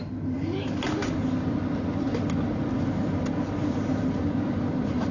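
Steady low hum of a kitchen appliance running, with a couple of light knocks near the start and about half a second in.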